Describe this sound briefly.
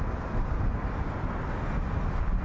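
Strong wind buffeting the microphone.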